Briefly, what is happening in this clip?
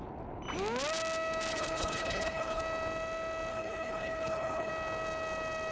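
Brushless electric motor and pusher propeller of an Easy Star RC plane, picked up by the onboard camera's microphone.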